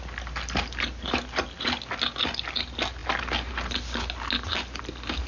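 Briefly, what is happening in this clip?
Close-miked mouth chewing crisp seasoned pickled radish strips: a steady run of rapid wet crunches.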